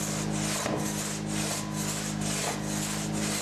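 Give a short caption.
A one-man crosscut saw being pulled back and forth through a large log.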